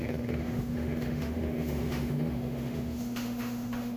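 Black Labrador growling low, a rough rumble lasting about three seconds that stops shortly before the end, over a steady electrical hum.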